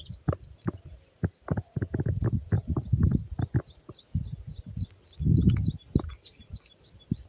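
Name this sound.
bird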